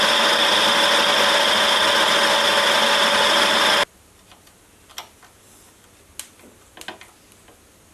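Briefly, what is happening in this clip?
Sieg benchtop milling machine running with a boring head cutting a counterbore in a metal block.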